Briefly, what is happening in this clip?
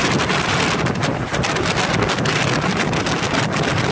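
Rain hitting a moving car's windshield and body in many quick ticks over steady tyre and wind noise on a wet road, heard from inside the car.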